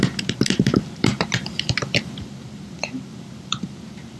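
Typing on a computer keyboard: a quick run of keystrokes in the first second and a half, then a few separate key or mouse clicks.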